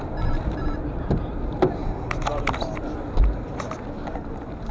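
Crowd chatter in a large hall, with scattered clicks and knocks from someone climbing into a parked car's seat and handling the interior, and a dull thump about three and a half seconds in.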